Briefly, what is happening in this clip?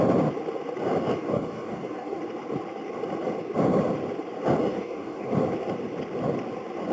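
Model 625 HDP hand dredge being pumped by hand in a stream: gurgling, sloshing water and suction as it draws water and gravel up its hose.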